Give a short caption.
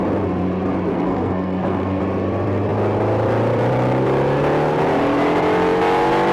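Mini John Cooper Works GP3's 2.0-litre turbocharged four-cylinder engine under hard acceleration, heard from inside the cabin.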